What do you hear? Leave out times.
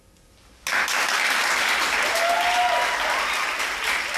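Audience applause.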